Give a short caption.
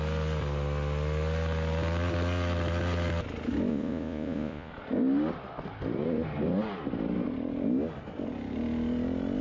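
Single-cylinder two-stroke engine of a KTM 300 EXC enduro motorcycle, revving up and down as it is ridden along a forest trail.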